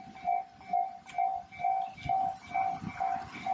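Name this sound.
crossing bell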